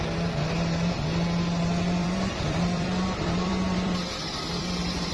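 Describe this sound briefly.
Homemade engine-driven circular saw bench running steadily while its blade rips a teak log lengthwise.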